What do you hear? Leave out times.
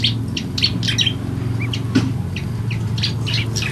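Ducklings peeping: runs of short, high chirps coming in several bouts, over a low steady hum.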